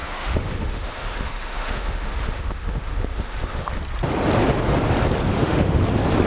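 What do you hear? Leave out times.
Wind buffeting the microphone with a low rumble, over the wash of shallow water lapping on a sandy shore.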